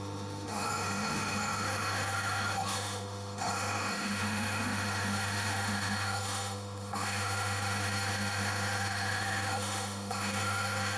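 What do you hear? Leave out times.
A bench machine's motor running with a steady hum while a metal watch case is pressed against its abrasive wheel, giving a rasping hiss of grinding or polishing.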